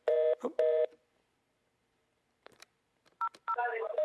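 Telephone line tones over the studio phone line: a two-note busy signal beeping three times quickly in the first second, then a few short touch-tone key beeps near the end.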